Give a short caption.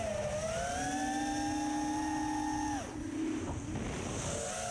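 FPV racing quad's brushless motors whining, the pitch rising and falling as the throttle changes, over a steady rumble of wind and prop wash on the onboard microphone.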